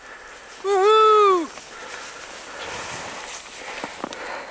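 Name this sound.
person whooping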